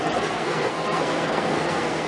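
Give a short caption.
Liebherr R 950 Demolition long-front excavator at work: its 200 kW diesel engine and hydraulics running steadily under load, mixed with the continuous crunching and crumbling of concrete as the demolition tool breaks into the wall, with no single crash standing out.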